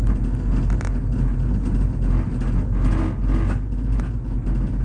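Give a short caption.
Cabin of an old aerial cableway travelling uphill at speed: a steady low rumble with buffeting and rattling.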